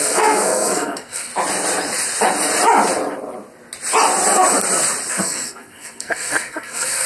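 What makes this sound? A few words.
dog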